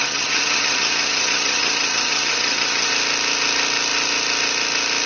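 GMC Syclone 6310 air compressor running steadily, pumping up its 6.3-gallon tank, which stands at about 70 PSI. A constant machine hum made of several steady tones.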